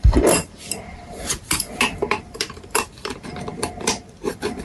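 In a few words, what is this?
parts handling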